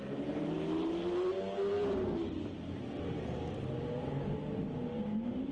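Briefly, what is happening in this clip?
Lamborghini Aventador's V12 engine accelerating hard: a low steady rumble.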